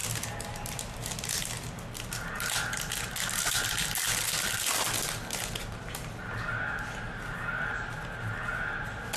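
Foil wrapper of a trading-card pack crinkling and tearing as it is pulled open by hand, in an irregular run of crackles that is busiest in the middle.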